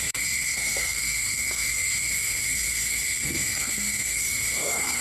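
Night chorus of frogs and insects: a steady high-pitched drone with a regular pulsing trill above it. A few faint knocks sound under the chorus.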